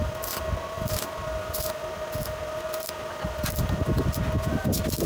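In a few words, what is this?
steel tubing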